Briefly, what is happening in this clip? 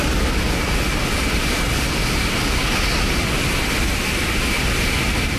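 Shinkansen bullet train passing through the station at high speed: a loud, steady rush with a deep rumble and a thin high whine.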